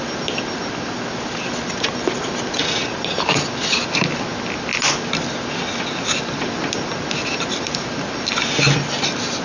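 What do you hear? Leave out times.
Hands handling and fitting small 3D-printed plastic parts: scattered sharp clicks and taps.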